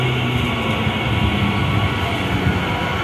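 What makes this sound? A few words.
train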